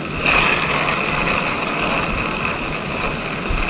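Steady rush of river water flowing around a wading angler, with one brief louder burst of noise about half a second in.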